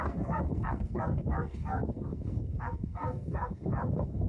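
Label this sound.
animal calls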